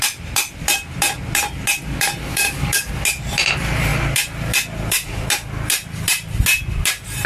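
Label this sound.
hammer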